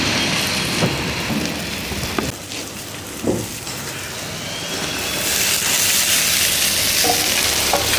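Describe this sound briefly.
Sautéed shallots, dried chillies and whole spices sizzling in a hot kadai, the masala done and ready for grinding.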